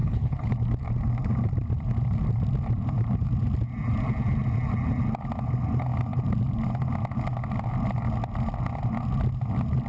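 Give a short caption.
Steady, loud wind rumble on the microphone of a GoPro riding on a racing bicycle at speed in a road-race bunch.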